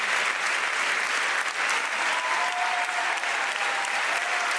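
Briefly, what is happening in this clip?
Theatre audience applauding steadily, a dense even clapping that does not let up.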